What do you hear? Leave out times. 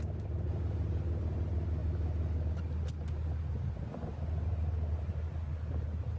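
Fishing boat's engine running with a steady low drone.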